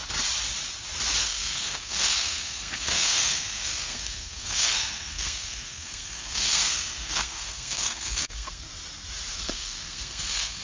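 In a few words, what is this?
straw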